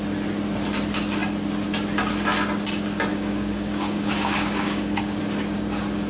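Soft, scattered ticks and rustles of ribbon being handled and folded by hand, over a steady low hum.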